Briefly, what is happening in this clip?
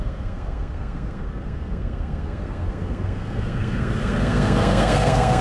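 Road traffic running steadily along a multi-lane city street.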